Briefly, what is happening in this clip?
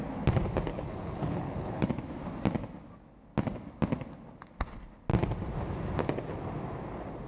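Daytime aerial fireworks: a rapid, irregular run of sharp bangs from bursting shells.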